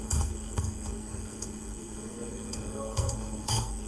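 A few scattered computer keyboard keystrokes, with one louder keystroke near the end, over a faint steady hum.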